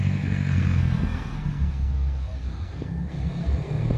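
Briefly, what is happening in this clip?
Street traffic: a steady low engine rumble.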